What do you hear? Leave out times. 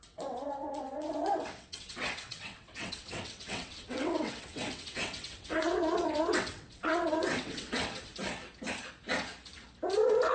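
Small white dog vocalizing at a glass door: a string of short pitched barks and cries.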